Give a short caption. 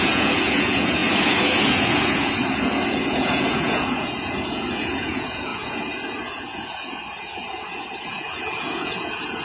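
High-pressure car wash pump spraying water.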